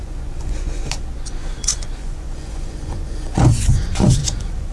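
Stamp pressed down onto card stock on a table: a few light taps, then two dull thumps about two-thirds of a second apart near the end as the tree image is stamped onto the cards.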